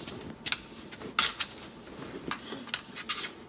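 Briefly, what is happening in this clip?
A Corgi puppy humping and pawing at a plush fabric dog bed: irregular scratchy rustling of the fabric and sharp clicks, coming in quick uneven runs with short pauses.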